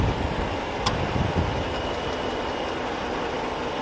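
Car engine idling, a low steady rumble, with one faint click about a second in.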